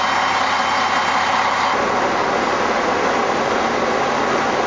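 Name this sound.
diesel railcar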